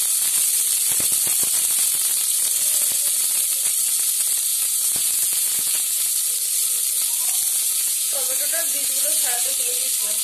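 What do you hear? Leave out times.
Vegetables sizzling in hot mustard oil in a steel pressure cooker, with a metal slotted spoon clicking and scraping against the pot as they are stirred.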